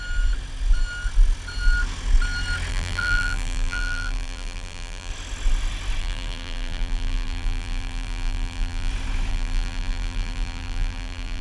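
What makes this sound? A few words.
reversing alarm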